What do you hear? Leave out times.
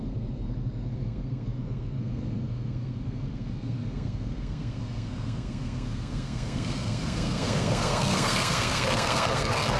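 MiG-29's twin RD-33 turbofan engines at full afterburner on the takeoff run, a steady low drone.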